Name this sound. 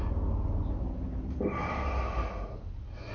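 breathing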